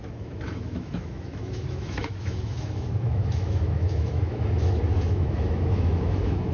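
Low rumble of a passing train that grows louder about halfway through and stops abruptly near the end, with scattered clicks and rustles from a vending machine's plastic dispenser flap and a cardboard sandwich box being handled.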